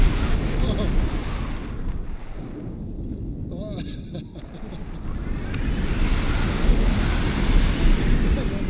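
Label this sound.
wind noise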